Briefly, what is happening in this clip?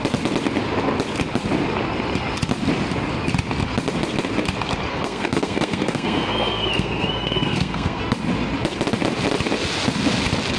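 Fireworks display: a rapid run of sharp bangs from aerial shells bursting, over continuous crackling.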